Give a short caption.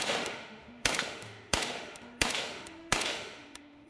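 AKM rifle in 7.62×39 mm fired semi-automatically.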